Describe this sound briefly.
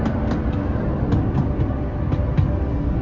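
Miniature park train running along its track.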